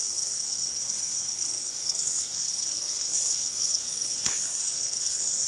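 Insect chorus: a steady, high-pitched, pulsing chirr, with one brief click about three-quarters of the way through.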